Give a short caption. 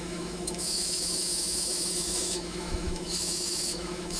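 Several hissing draws on a Freemax Scylla sub-ohm tank run as an RTA with a 0.4-ohm dual coil at about 55 watts, air rushing through the tank as the coil fires.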